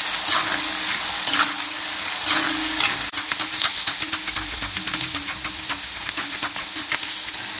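Chopped shallots, garlic and a green chilli sizzling in hot oil in an iron kadai, stirred with a steel spoon that scrapes and knocks against the pan about once a second.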